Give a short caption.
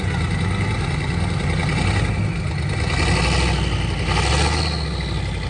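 Military Chevrolet truck's engine revving under load as it tries to pull out of deep mud.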